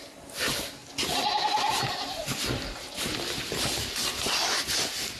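A single wavering bleat from a farm animal, about a second and a half long, starting just over half a second in.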